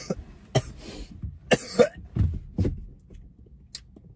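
A man coughing, about five rough coughs in quick succession over the first three seconds, the cough of someone who has just inhaled smoke. A single sharp click near the end.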